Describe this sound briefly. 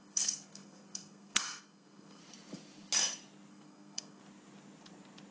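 Hand ratchet wrench clicking in short bursts as it is swung back and forth on the bolt of a camshaft seal installer tool.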